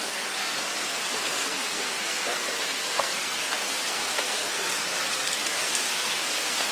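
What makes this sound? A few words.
fountain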